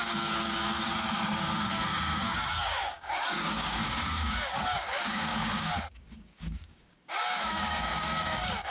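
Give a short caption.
Oregon CS300 battery-powered chainsaw cutting a log in several bursts, with short pauses between them. Its motor whine sags in pitch as the chain loads up in the wood and rises again as it frees.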